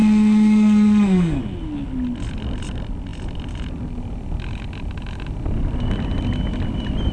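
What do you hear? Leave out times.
EasyStar RC plane's 2835/16 brushless electric motor and propeller running with a steady high whine, heard from on board.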